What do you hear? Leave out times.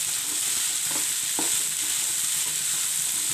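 Freshly added chopped onions sizzling steadily in hot oil in a non-stick kadai, as a spatula stirs and scrapes through them in short strokes.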